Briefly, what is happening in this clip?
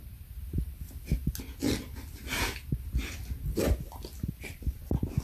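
A dog chewing and licking at its own paw: irregular wet mouth clicks and smacks, with a few snuffling breaths.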